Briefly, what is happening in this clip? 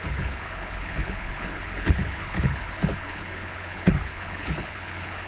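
Computer keyboard keystrokes: irregular soft taps while a search is typed, over a steady low electrical hum.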